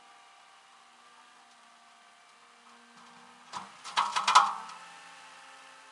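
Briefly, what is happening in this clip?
Tow chain and hook clanking against the metal deck of a flatbed tow truck.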